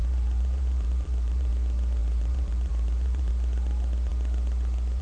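Steady low hum with an even hiss underneath, unchanging throughout: background noise picked up by a webcam microphone.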